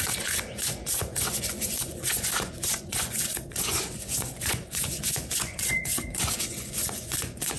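A tarot deck being shuffled by hand: a steady run of quick card flicks, about three or four a second.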